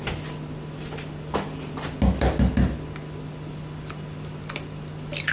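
An egg knocked four times in quick succession to crack its shell, then, near the end, the shell crackling as it is pulled apart and the egg drops into a glass bowl.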